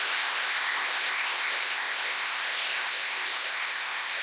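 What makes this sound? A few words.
audience applause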